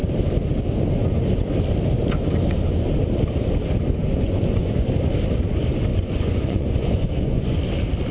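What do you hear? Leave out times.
Steady wind noise buffeting the microphone over the rush of water along the hull of a T-10 racing sailboat under way in choppy water, mostly a low roar.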